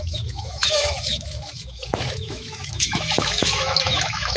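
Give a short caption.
Water dripping at a fish pond: scattered single drips, a few of them sharper and louder, over a low steady background.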